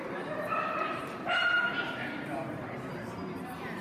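A dog gives one short, high-pitched bark about one and a half seconds in, over faint voices.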